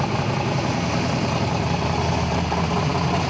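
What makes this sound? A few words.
buggy engine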